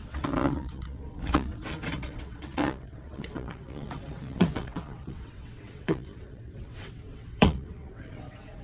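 Footsteps on the floor of a vintage coach bus, slow single thuds about one every second and a half.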